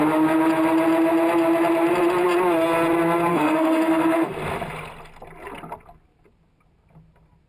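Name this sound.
RC boat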